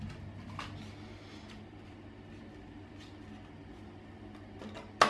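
Small cardboard soap box being opened by hand, with light scraping and clicks of the card over a steady low hum, and one sharp knock a little before the end.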